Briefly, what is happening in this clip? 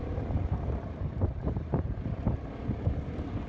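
A motor vehicle's engine running as it drives.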